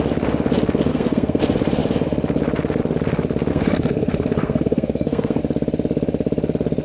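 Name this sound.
motorcycle engine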